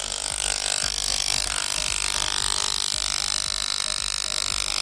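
Corded electric hair clipper with a comb guard running with a steady buzz as it is pushed through a dog's long fur.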